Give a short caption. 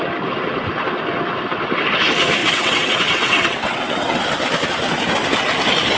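A 2 hp solar-powered 3×3-inch centrifugal pump running off a variable-frequency inverter, with water gushing from its delivery pipe and splashing onto muddy ground.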